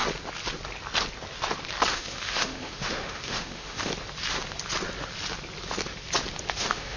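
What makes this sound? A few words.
footsteps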